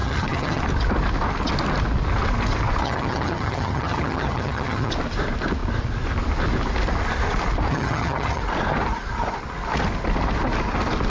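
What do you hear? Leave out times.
Mountain bike running down a dirt trail: tyres rumbling over the ground, with many short clicks and rattles from the bike over bumps and wind buffeting the microphone.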